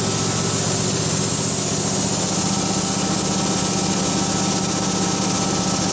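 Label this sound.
air compressor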